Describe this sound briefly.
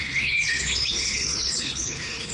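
Several birds chirping and singing at once, faint.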